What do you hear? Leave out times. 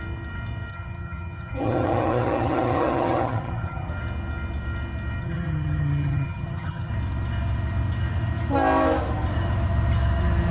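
Union Pacific diesel locomotive approaching, its low engine rumble growing steadily louder.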